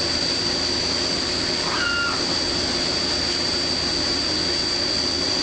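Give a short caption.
Leadwell V-20iT CNC machining centre milling a brass part: a steady high spindle whine over a dense hiss of cutting.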